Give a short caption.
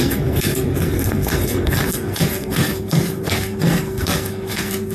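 Avocados being mashed with a utensil in a stainless steel mixing bowl.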